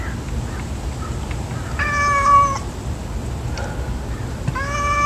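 Hairless cat meowing: two long, level meows a couple of seconds apart, the second running straight into a short, louder cry that slides in pitch.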